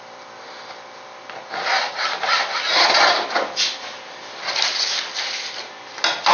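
Scratchy rubbing and scraping as a pencil, metal straightedge and fiberglass sheet are worked over on the bench, in several bouts, then two sharp knocks near the end, the second one loud.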